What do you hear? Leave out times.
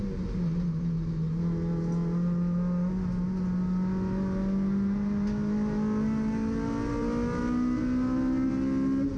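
Inside the cabin of a 2004 Honda Civic Type R EP3 race car, its four-cylinder engine running hard at racing speed. The engine note climbs and falls several times through the lap, with short breaks at the gear changes, over road and tyre noise.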